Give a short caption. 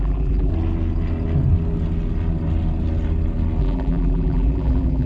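Outboard motor of an inflatable boat running at a steady speed while the boat is under way.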